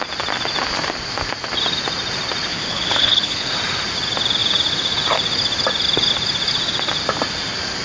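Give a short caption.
Night chorus of insects and frogs.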